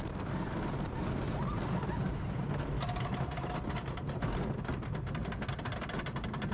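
Twister wooden roller coaster train rumbling along its wooden track through a turn. About two and a half seconds in it starts up the lift hill, and a rapid, even clatter of the anti-rollback dogs on the lift takes over.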